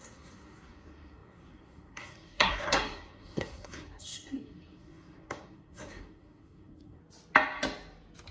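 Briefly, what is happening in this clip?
Kitchen utensils knocking and scraping on a plastic mixing bowl of thick cake batter.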